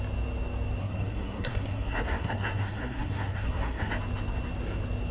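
Pomeranian panting in a run of short, quick breaths, over a steady low hum.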